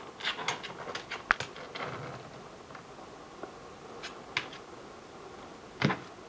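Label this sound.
dog paws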